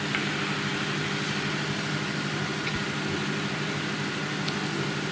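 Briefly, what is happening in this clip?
Steady low hum and hiss with a few faint ticks.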